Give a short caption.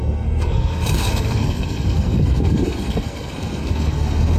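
1969 GMC 6500 grain truck's engine running.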